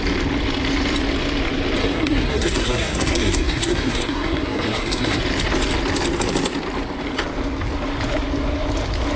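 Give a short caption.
Wind rushing over a GoPro's microphone on a fast mountain-bike descent, mixed with the hardtail's tyres running on dirt and the bike rattling over bumps. It stays loud and steady.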